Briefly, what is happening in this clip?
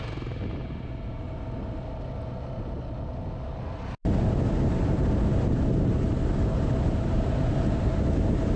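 Suzuki DR650 motorcycle's single-cylinder engine running steadily while ridden along a dirt road, with wind noise on the microphone.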